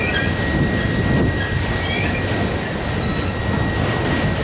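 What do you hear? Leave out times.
Freight train of enclosed autorack cars rolling past at close range, its steel wheels rumbling on the rail. A steady high-pitched wheel squeal runs throughout, with short higher squeaks from the wheels now and then.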